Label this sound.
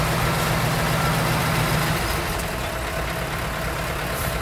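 bulldozer engine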